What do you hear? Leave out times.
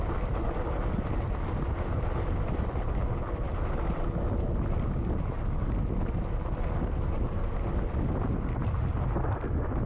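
Wind buffeting the microphone on a mountain bike riding a dry dirt singletrack, with the rolling rumble of the tyres and scattered small clicks and rattles from the bike and gravel.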